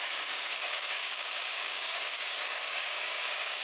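Water tanker truck spraying water from its rear spray outlet onto the road: a steady, even hiss of spray.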